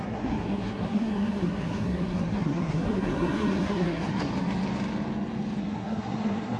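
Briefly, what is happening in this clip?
Outlaw super late model race cars' V8 engines running as the cars circle the track.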